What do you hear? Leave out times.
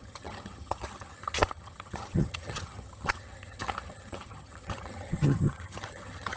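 Footsteps of a person walking at a steady pace on a dirt track covered with dead leaves, each step a short crunch.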